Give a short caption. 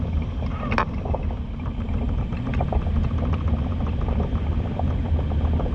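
Steady rush of air streaming past the open cockpit of a Cumulus ultralight motorglider gliding down with its Kawasaki 440 engine shut off, with occasional short knocks of buffeting.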